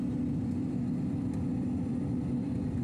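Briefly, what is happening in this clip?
Steady cabin noise of an Airbus A321, a loud drone of jet engines and airflow.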